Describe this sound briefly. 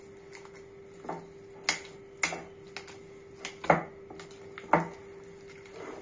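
Metal spoon clinking and scraping against a glass bowl as mashed potato chokha is stirred.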